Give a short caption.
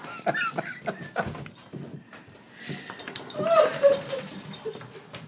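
German shorthaired pointer whimpering in a few short, wavering calls while her booted paws knock and scuff repeatedly on a tile floor as she high-steps. She is unsettled by wearing winter booties for the first time.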